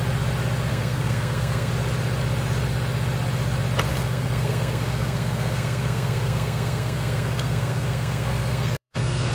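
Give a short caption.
Steady low engine drone with a constant hum that does not change in pitch or level.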